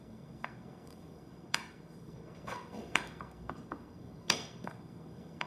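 Small kitchen knife knocking on a plastic cutting board while chopping fresh parsley and rosemary: about a dozen irregular, sharp knocks, the loudest about four and a half seconds in.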